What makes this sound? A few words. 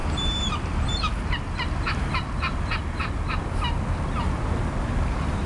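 gull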